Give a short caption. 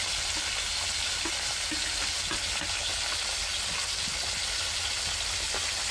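Cooking at a wood-fired stove: a steady sizzling hiss from the fire and hot pots while a ladle stirs greens into a pot of fish soup, with a few light knocks of the ladle on the pot.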